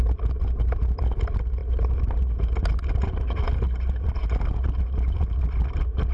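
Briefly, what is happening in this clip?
Steady wind rumble on an action camera's microphone, with the rattle and knocks of a mountain bike rolling over a rocky dirt trail.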